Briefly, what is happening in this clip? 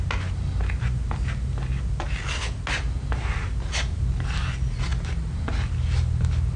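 Wood glue being spread over a plywood board with a small spreader: a quick run of short scraping and rubbing strokes.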